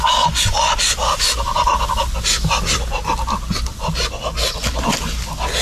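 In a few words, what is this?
breathing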